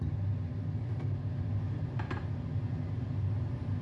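A steady low hum, with one sharp clack of a wooden spatula against a stainless steel pot about two seconds in.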